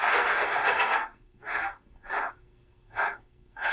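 Dry-erase marker writing on a whiteboard: one long scratchy stroke lasting about a second, then four short strokes about half a second apart.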